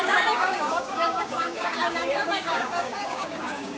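Several people talking at once: overlapping close-up chatter.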